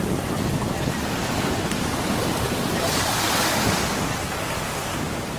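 Sea surf washing onto the beach, with wind buffeting the microphone; the wash swells briefly about two and a half seconds in.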